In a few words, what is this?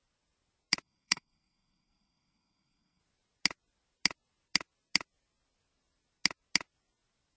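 computer mouse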